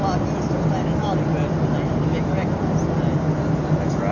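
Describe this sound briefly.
Steady airliner cabin noise: the constant drone of engines and airflow with a low hum, and faint murmuring voices beneath it.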